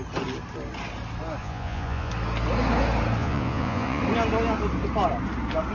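Low, steady drone of a vehicle engine, most likely the turbo-diesel of the Volkswagen van being inspected, growing louder about a second in and peaking midway. Men's voices talk over it, low and unclear, with a few small knocks.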